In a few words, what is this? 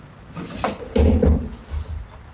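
scrubbing brush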